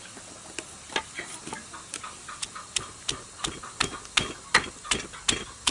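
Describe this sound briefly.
Pestle pounding red chillies and garlic in a mortar.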